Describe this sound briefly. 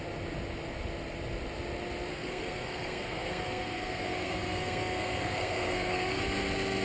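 Paramotor engine of a powered paraglider drawing closer and growing louder.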